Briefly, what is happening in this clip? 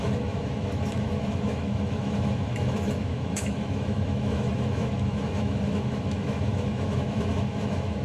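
Steady mechanical hum of a room appliance such as a fan or air conditioner, unchanging throughout, with a few faint clinks of a steel spoon and fork against a stainless steel pot.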